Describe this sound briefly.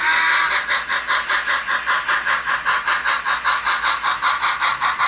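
Model steam locomotive, a 2-10-0, running with sound: a steady rhythmic chuffing exhaust beat as it pulls its train.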